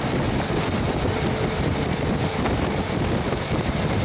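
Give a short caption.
Steady rush of wind on the microphone from a vehicle moving at road speed, with a low steady drone underneath.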